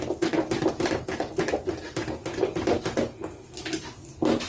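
Spoon stirring thick cake batter in a plastic mixing bowl: soft, irregular taps and scrapes, with one louder knock about four and a half seconds in.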